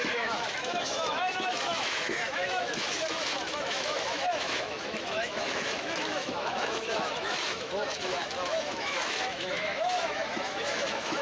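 Chatter of several people talking at once, no single voice standing out, with a few sharp clicks mixed in.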